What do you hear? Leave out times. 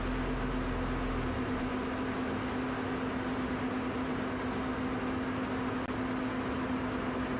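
Roadtec SB-2500 shuttle buggy and asphalt paver running steadily up close, diesel engines and conveyors working, with a constant hum over the engine noise.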